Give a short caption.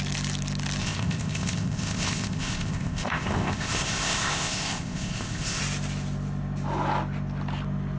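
Plastic packaging crinkling and rustling as a ring light is pulled out of its box.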